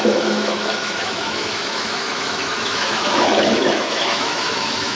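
Toilet flushing: a steady rush of water through the bowl, swelling about three and a half seconds in. It is a test flush of a freshly reset toilet, checking for water seeping out under the base.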